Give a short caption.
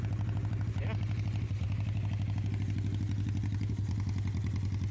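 Suzuki GS400X air-cooled parallel-twin motorcycle engine idling steadily. The intake gaskets and O-ring are new, but the owner thinks it still needs something and suspects the old intake clamps are bad.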